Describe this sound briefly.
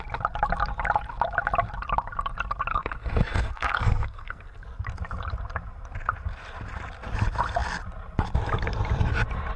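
Sulphur spring water bubbling and rushing past an underwater camera's housing, muffled, with a low rumble and occasional knocks and scrapes.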